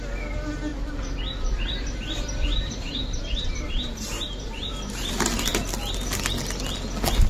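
Asian honey bees (Apis cerana indica) buzzing around an open hive box, with a bird repeating a short rising chirp about twice a second. In the second half, wooden hive parts knock and a sack-cloth cover rustles as it is laid over the top bars, the loudest knock near the end.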